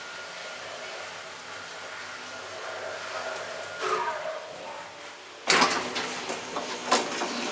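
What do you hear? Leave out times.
Small elevator car running with a faint steady hum.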